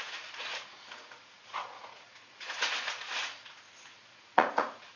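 Himalayan salt crystals being crushed in a hand salt mill: several short gritty crunching bursts, then a sharp knock about four and a half seconds in.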